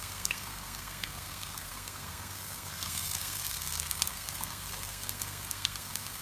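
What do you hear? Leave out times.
Onion and gram-flour batter fritters deep-frying in hot oil in a pan: a steady sizzle with scattered pops and crackles, swelling louder several times.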